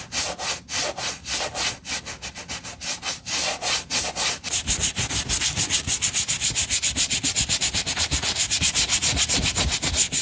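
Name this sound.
scrubbing brush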